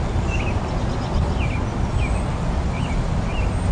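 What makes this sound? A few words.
bird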